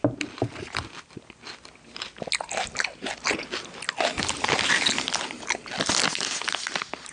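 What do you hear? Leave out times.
Plastic wrapper of a Lucky Charms Treats cereal bar crinkling and tearing as it is opened and handled.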